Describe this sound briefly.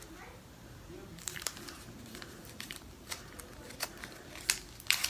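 Candy wrapper crinkling as it is unwrapped by hand.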